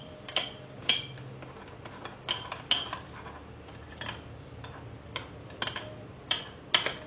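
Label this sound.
spoon and bowl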